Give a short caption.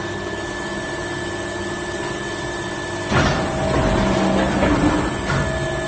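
Plastic bottle blow moulding machine cycling: sharp pneumatic hisses and knocks as the mould works.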